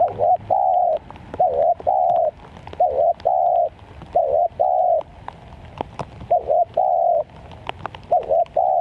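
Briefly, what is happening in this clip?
Spotted dove cooing.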